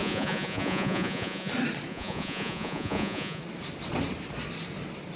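Wrestlers' bodies thudding and scuffling on the ring mat during a takedown, with one sharp knock about half a second in, then quieter shuffling as they grapple on the canvas.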